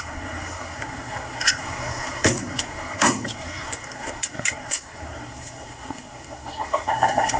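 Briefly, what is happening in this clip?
Sharp metal clinks and knocks of a socket wrench and extension working the head bolts of a Mitsubishi 4D56 cylinder head.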